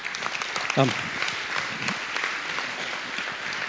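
Audience applause: many people clapping steadily throughout.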